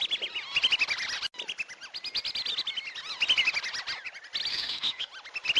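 A flock of whistling ducks (belibis) calling: fast runs of short, high whistled notes that rise and fall in pitch, several birds overlapping and repeating phrase after phrase, with a split-second break about one and a half seconds in.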